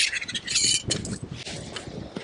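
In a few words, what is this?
camera handling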